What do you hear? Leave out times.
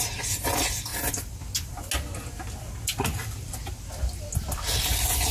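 Scattered light clicks and knocks of small objects being handled, with short rustles, over a low steady rumble.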